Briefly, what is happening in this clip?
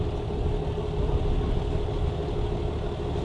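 An engine idling steadily: a low rumble with a steady hum over it.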